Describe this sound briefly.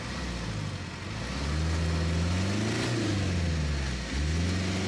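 Off-road 4x4's engine revving as it drives through wet, grassy ground.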